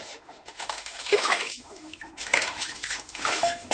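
Water splashing and lapping in a bathtub as a pet squirrel swims in it, coming in uneven bursts about once a second.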